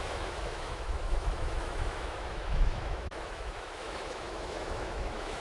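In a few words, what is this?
ocean waves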